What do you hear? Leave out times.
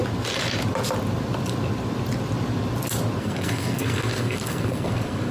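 A person chewing a burger and fries.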